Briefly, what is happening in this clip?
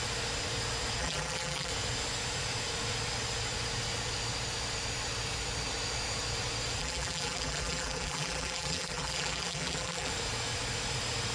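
Propeller aircraft engine running steadily in flight, a loud, even drone with the propeller's hum, heard from inside the cabin.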